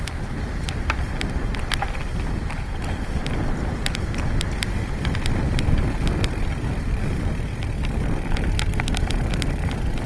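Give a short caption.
Road bike being ridden with the camera mounted on it: wind buffeting the microphone and tyre rumble over gravel and brick paving.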